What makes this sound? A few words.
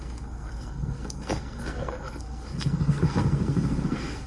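chewing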